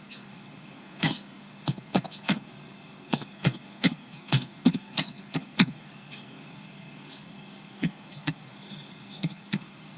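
Typing on a computer keyboard: a quick run of separate keystrokes, then a few scattered ones in the second half.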